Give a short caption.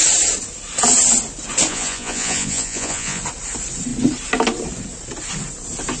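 Long thin wooden rolling pin rolling sesame flatbread dough on a floured wooden board.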